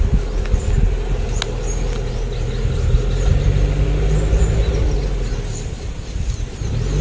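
Roadside ambience: short high bird chirps now and then over a steady low engine hum from idling vehicles, which grows a little louder near the end. One sharp click about one and a half seconds in.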